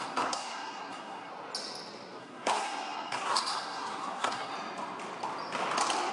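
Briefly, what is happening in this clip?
One-wall racquetball rally: sharp cracks of racquets striking the ball and the ball smacking the wall and floor, many times at irregular intervals, echoing in a large hall, with voices in the background.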